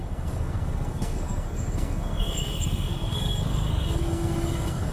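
Steady low rumble of wind and road noise while riding a TVS Ntorq 125 scooter in city traffic.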